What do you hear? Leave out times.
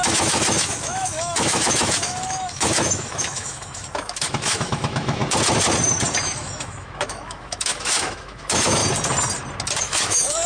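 Automatic gunfire in repeated rapid bursts mixed with single shots, near and loud.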